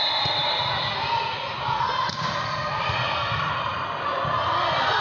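Volleyball rally in a large gym hall: the ball is struck sharply about two seconds in, with fainter ball knocks and the steady, echoing hubbub of players and spectators behind it.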